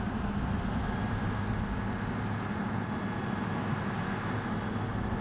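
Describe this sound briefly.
Heavy diesel earthmoving machine engine running steadily.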